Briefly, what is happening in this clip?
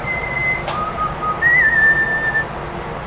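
A person whistling a tune: a string of clear held notes stepping up and down in pitch.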